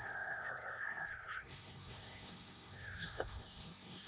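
A rooster crowing faintly in the distance trails off over the first second and a half. Then a loud, high, steady insect buzz starts abruptly and keeps going.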